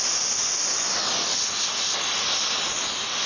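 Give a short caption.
Sharp metal snaps and clanks.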